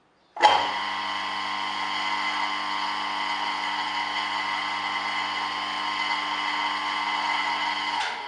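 Restored electric motor switched on about half a second in, starting abruptly and then running steadily with a whir over a low hum. Near the end the power is cut and it coasts down, with a click just after.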